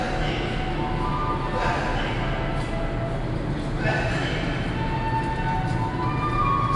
Taichung Station, Central Dist., Taichung City - Walking in the underpass
Walking in the underpass, Air conditioning noise, Street performers, Footsteps